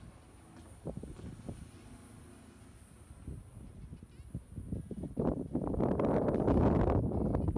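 Wind buffeting a phone microphone: a light rumble at first, then a loud, gusting rumble from about five seconds in that drops off abruptly just after the end.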